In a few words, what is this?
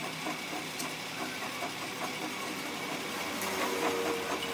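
lathe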